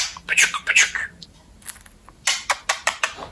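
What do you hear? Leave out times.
Budgerigar chattering and warbling: a run of short, scratchy chirps and clicks.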